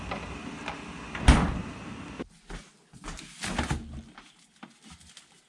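A refrigerator door swung shut with one solid thud about one and a half seconds in. A steady background hum stops shortly after, then a few lighter knocks and rustles as another fridge door is pulled open.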